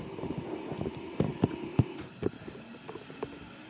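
Inside a JR Kyushu 305 series electric train car: a steady hum with irregular knocks and clunks, the loudest cluster a little under halfway in.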